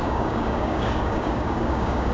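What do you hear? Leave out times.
Steady engine and tyre noise of a car driving at highway speed, heard from inside the cabin as an even low rumble.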